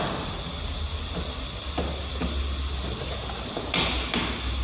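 Hand-tool work inside an Audi A6's stripped front door: a sharp click at the start, a few light knocks around two seconds in, and two more sharp clicks near the end, as a screwdriver and hands work on the bare metal door shell. A low steady rumble runs underneath.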